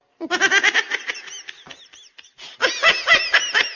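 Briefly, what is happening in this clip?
High-pitched laughter.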